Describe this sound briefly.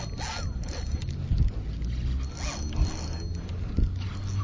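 A spinning reel being cranked in several short spells, its gears and rotor whirring as line is wound in.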